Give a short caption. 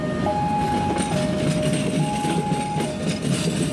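Railway level-crossing warning alarm repeating an even two-note signal, a higher tone alternating with a lower one. It sounds over the running rumble and wheel noise of a passing electric commuter train (KRL).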